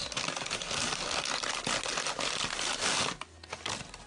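Paper bag rustling and crackling as a bath bomb is taken out of it, dense and continuous for about three seconds, then stopping shortly before the end.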